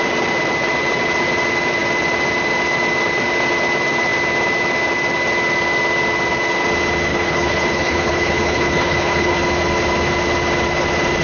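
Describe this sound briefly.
Steady drone of an aircraft's engines heard from on board: a constant rushing noise with several steady whining tones.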